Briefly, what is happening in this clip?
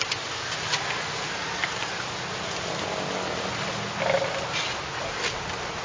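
Glass jars with tied paper covers being handled and set down on a wooden table: scattered light clicks and knocks. A steady low hum runs underneath.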